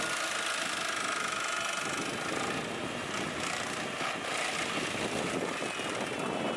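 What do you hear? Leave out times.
Bandit stump grinder running under load as its cutter wheel grinds into a tree stump, chewing the wood into chips. A steady engine noise with a whine that rises and falls as the wheel is swept back and forth across the stump.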